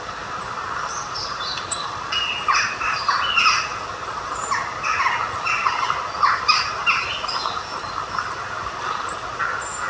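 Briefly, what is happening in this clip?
Recorded woodland birdsong played faintly through a tablet's speaker.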